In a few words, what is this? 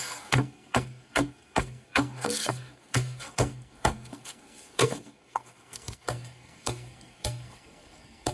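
machete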